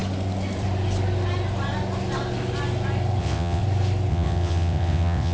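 Steady low hum of a warehouse store interior, with faint voices of other shoppers.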